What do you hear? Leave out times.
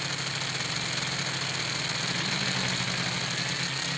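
Quadcopter's electric motors and propellers whining as heard from its onboard camera, several pitches sliding up and down as the throttle changes through the turns; the propellers are not yet balanced.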